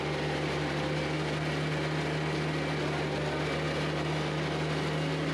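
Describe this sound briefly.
Tractor engine and a trailer-mounted straw blower running together at a steady, unchanging pitch as straw bales are fed in, chopped and blown out through a hose as mulch.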